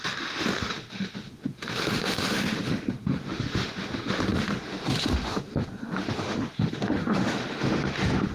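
Plastic bubble wrap crinkling and rustling as it is pulled off and unwrapped from an item, with irregular crackles and small clicks throughout.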